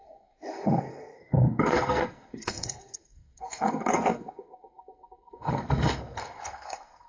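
Crinkling and rustling of a crumpled shiny wrapper being handled, in several irregular bursts with a sharp click about two and a half seconds in.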